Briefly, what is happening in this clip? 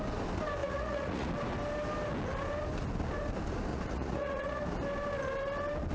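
Hurricane wind roaring steadily.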